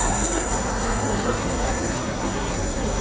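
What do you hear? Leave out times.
Busy street ambience.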